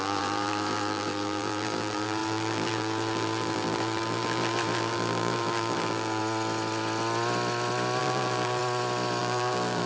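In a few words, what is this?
brush cutter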